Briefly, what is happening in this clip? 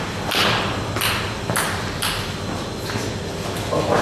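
Table tennis balls clicking off bats and tables elsewhere in the hall: a handful of sharp knocks at uneven intervals, each with a short echo.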